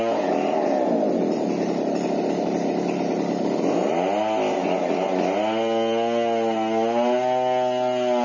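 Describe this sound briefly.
Two-stroke chainsaw running hard, its pitch sagging and recovering again and again as it bogs in the cut and frees up, with a few stretches held steady at high revs.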